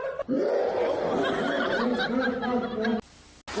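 A person laughing in a long run of quick, short chuckles that cuts off abruptly a little after three seconds in.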